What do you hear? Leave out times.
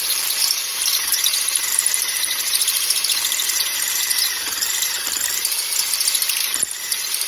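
Handheld power drill boring out a stripped M12 bolt hole in an aluminum engine block, oversizing it for a steel thread insert.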